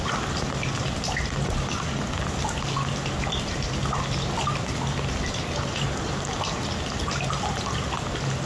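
Light rain falling on a lake: faint, scattered drips and ticks of drops hitting the water, over a faint low hum.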